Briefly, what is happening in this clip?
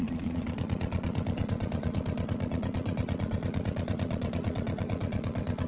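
A fishing boat's engine running steadily while under way, with a rapid, even beat.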